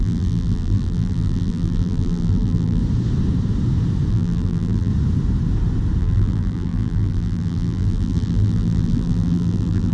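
Wind buffeting the microphone in a loud, low, steady rush, over the wash of waves breaking and running up the beach.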